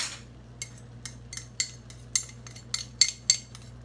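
A spoon clinking and scraping against a small ceramic bowl, about a dozen sharp ringing clinks, as oyster sauce is scraped out of it into the frying pan. A short hiss at the very start.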